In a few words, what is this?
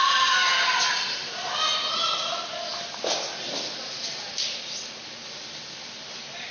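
curler shouting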